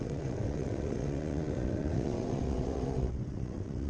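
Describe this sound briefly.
Crate late model's V8 engine heard from inside the car at racing speed.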